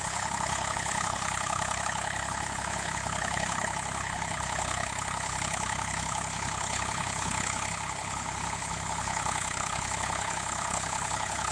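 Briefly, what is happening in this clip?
Eicher 485 tractor's diesel engine running steadily under load while it pulls a rotavator through a flooded paddy field, puddling the mud.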